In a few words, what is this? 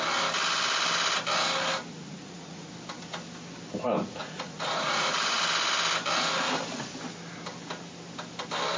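floppy disk drive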